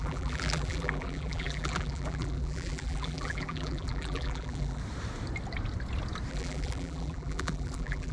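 Water lapping against a kayak hull under a steady low wind rumble on the microphone, with scattered light ticks and small splashes. Near the end a hooked fish splashes at the surface beside the kayak.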